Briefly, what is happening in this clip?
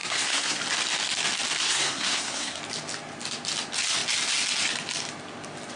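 Plastic instant-noodle wrappers crinkling and dry Indomie noodle blocks being crushed and broken into a pan, a dense crackling.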